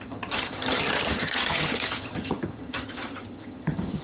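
Plastic bag of frozen mixed vegetables crinkling as it is handled and emptied, loudest in the first two seconds, with a short knock near the end.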